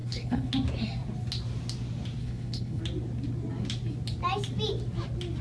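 Light, sharp taps and clicks, roughly two a second and unevenly spaced, from a child tapping along the ribs of a skeleton costume, with quiet children's voices behind.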